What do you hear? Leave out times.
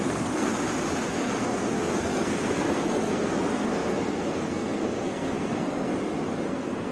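An MTR Island Line train running through the underground station without stopping, behind the platform screen doors.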